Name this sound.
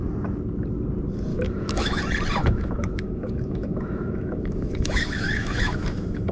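fishing reel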